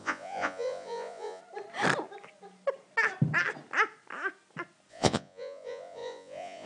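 Women laughing hard, in repeated short breathless bursts of giggles, with a sharp double knock a little past five seconds in.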